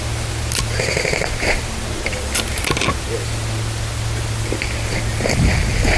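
A few sharp cracks, the first about a second in and the last near three seconds, with a quick run of clicks between them; rustling of movement through woodland undergrowth builds toward the end over a steady low hum.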